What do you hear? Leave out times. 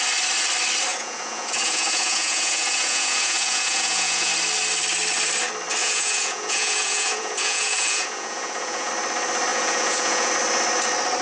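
Wood lathe running while a hand-held gouge cuts a spinning ash blank: a steady hiss of cutting over the lathe's hum, broken by several short gaps where the tool comes off the wood.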